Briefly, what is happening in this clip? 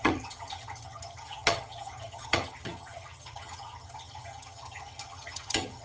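Chopped nuts and dried fruit frying in hot ghee with a steady sizzle, being fried until lightly browned. A steel ladle stirs them, clinking and scraping against the pan at irregular moments.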